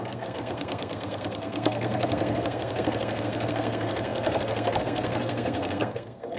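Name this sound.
sewing machine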